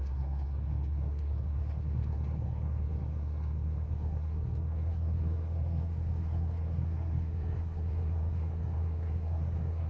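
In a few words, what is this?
aircraft engine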